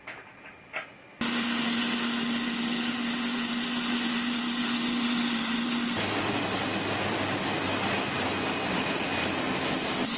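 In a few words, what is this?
helicopter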